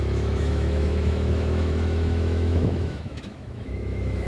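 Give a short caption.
Vehicle engine running while driving, its pitch rising and falling with speed.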